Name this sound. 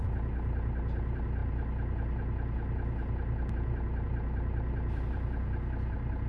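bus engine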